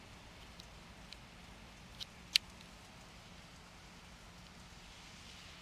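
Wet snow falling and pattering, with a few sharp ticks of flakes or drips striking close by, the loudest about two and a half seconds in, over a low steady hum.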